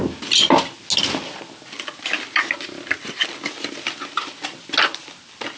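Crayons rattling and clicking against each other in a cardboard crayon box as fingers rummage through it: a cluster of sharper knocks about half a second in, then scattered light clicks.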